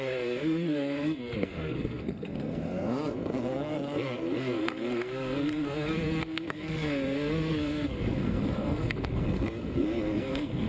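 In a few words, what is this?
dirt bike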